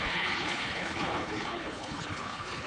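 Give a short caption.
Indistinct voices of people talking in the background, no words clear, over a low irregular rumble.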